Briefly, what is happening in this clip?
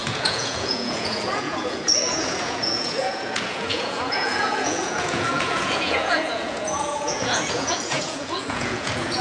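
Indoor football on a sports-hall floor: shoes squeaking and the ball knocking as it is kicked and bounces, over a steady murmur of spectators' voices in a reverberant hall.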